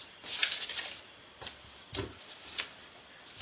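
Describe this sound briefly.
Sheet of silver/gold kraft paper rustling and crinkling as it is folded over along one edge and pressed flat into a crease, in a series of short irregular rustles.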